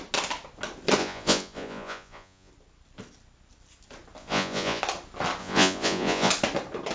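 A plastic bottle crinkling and crackling in quick runs as a dog chews it and tears off its label. About one and a half seconds in it goes quiet for around two seconds, then the crackling starts again.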